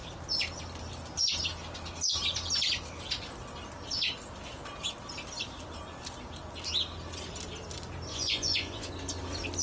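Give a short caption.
Small birds chirping, many short high chirps coming in irregular clusters, over a faint steady low hum.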